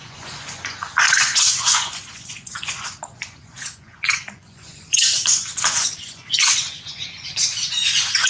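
Dry fallen leaves rustling and crackling under macaques moving about, in irregular short bursts, loudest about half a second in, around the middle and near the end.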